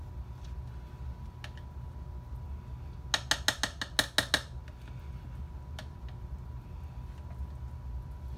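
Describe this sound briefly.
Metal utensil stirring and lifting a ground-meat mixture in a slow cooker pot, with scattered scrapes and clicks over a steady low hum.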